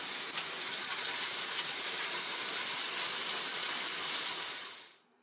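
Raw meatballs of mixed ground beef and pork sizzling in sesame oil in a frying pan, a steady sizzle with fine crackling. It fades out quickly about four and a half seconds in.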